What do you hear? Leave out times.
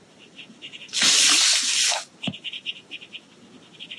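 Water brush tip stroking across paper, making faint light scratches as it blends watercolour-pencil shading. Two louder bursts of hiss stand out.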